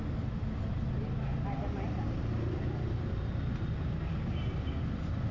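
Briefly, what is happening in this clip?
Street traffic running steadily, a low engine rumble from passing vehicles.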